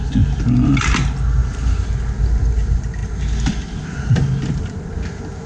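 Objects being handled on a wooden shelf: a sharp double knock about half a second in, then a few softer knocks, over a low handling rumble.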